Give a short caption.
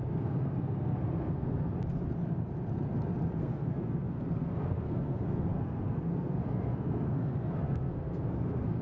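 Steady low drone of an airliner cabin in flight: the jet engines and rushing air heard from a passenger seat.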